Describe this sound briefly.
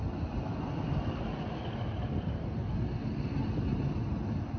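Network Rail Class 153 single-car diesel inspection unit passing close along a station platform.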